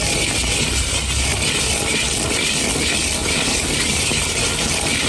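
Wooden spatula scraping round an iron karahi, stirring hot sugar syrup cooked to a two-thread stage as it turns into boora, in repeated strokes over a steady fizzing hiss from the foaming syrup.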